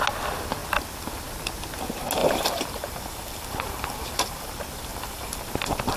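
Scattered light clicks and rustles of someone moving about and handling gear in dry grass and twigs, over a steady low hiss, with a brief soft rustle about two seconds in.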